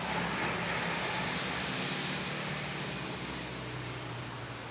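Road traffic passing close by: a motor vehicle's engine drone over a steady hiss of road noise, fading near the end.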